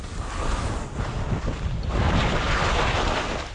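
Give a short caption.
Wind rushing over the camera microphone of a skier going downhill, mixed with skis scraping on packed snow.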